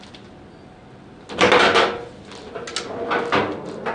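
Foosball ball shot into the goal of a table soccer table, striking with one loud bang about one and a half seconds in. A few lighter knocks follow a second or so later.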